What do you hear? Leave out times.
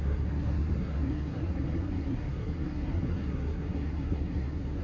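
2015 BMW M4's twin-turbo straight-six idling, a steady low rumble heard inside the cabin.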